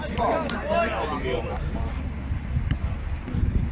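Distant voices shouting and calling across a rugby pitch, mostly in the first second and a half, over a steady low rumble, with a few sharp clicks.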